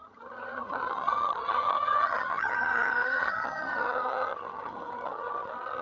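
A flock of chickens calling, with many drawn-out calls overlapping.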